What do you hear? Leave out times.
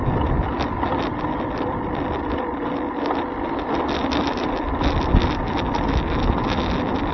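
Steady wind and road noise from a bicycle in motion, picked up by a handlebar-mounted camera.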